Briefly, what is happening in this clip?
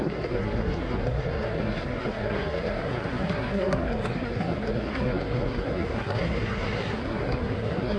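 Steady rush of wind on the microphone with road noise from moving along, unbroken throughout.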